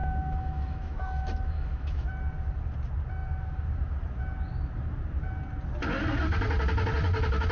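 Ford Coyote 5.0 V8 in a 1995 F-150 turning over on the starter, then firing and running about six seconds in on its first start after the engine swap. A warning chime beeps about once a second while it cranks.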